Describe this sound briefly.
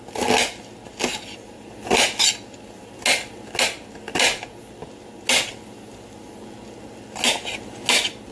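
Kitchen knife chopping broccoli against a hard cutting surface: about a dozen sharp, irregular chops.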